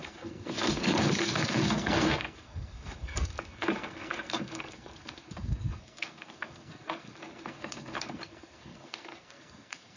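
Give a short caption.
Steel traps and their chains clinking and rattling as they are handled.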